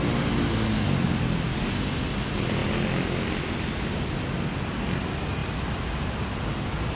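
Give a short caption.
Steady road traffic noise, a continuous rumble of passing vehicles, with indistinct voices and a few short high chirps over it.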